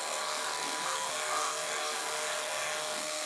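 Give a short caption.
Corded electric dog grooming clippers running steadily while clipping a thick-coated dog's chest.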